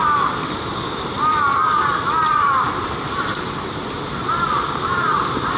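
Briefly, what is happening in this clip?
Crows cawing in short repeated bursts of falling calls, over a faint steady trilling of insects.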